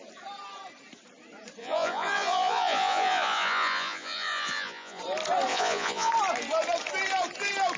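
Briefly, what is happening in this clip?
Players and touchline spectators shouting across an open football pitch, in scattered calls.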